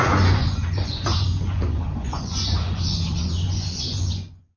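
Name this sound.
door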